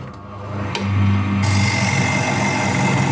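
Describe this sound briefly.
Wood lathe: after a short quiet gap the motor comes up and runs with a steady hum.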